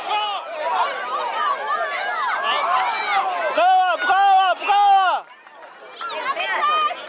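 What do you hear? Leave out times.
Many voices shouting and calling over one another from the sideline and the field.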